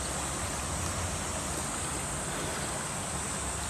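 Steady, high-pitched chorus of insects buzzing, unchanging throughout, with a faint low background hum.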